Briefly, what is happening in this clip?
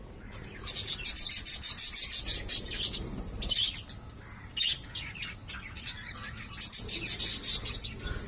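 A flock of budgerigars chirping, with scattered single chirps and two spells of fast, shrill chattering.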